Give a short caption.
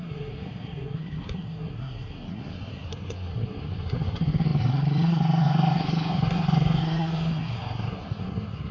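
A motor vehicle's engine running nearby.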